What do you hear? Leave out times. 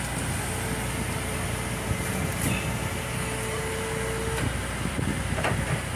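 Steady engine and machinery drone with scattered knocks and clanks.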